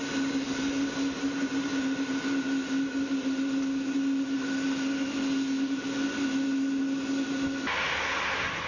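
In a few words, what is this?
jet engine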